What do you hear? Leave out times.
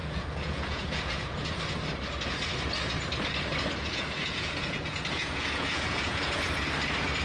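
Loram rail grinder train rolling past: a steady low diesel hum with the wheels clicking over the rail joints, growing steadily louder as the grinding power cars come alongside.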